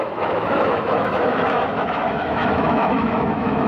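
Jet engine noise of a USAF Thunderbirds F-16 fighter jet flying close by: a deep, steady rush that grows louder near the end.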